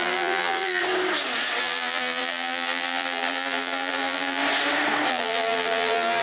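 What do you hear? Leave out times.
Porsche 996 flat-six breathing through an iPE aftermarket exhaust, accelerating hard with a loud, raspy note.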